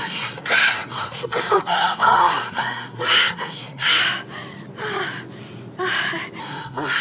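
A person gasping and panting in quick breathy bursts, about two a second, with a few short moans about one and a half to two and a half seconds in. The shuddering gasps follow a sneeze and are played as sexual pleasure.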